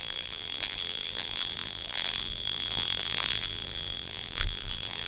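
Footsteps and rustling through forest undergrowth, a few irregular brushes and steps, over a steady high-pitched whine.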